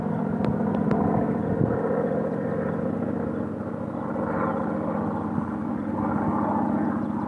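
Engine of a firefighting water-bombing plane, heard steadily from the distance as it flies off after its drop, swelling a little twice. A few light clicks and one sharp knock come about a second in.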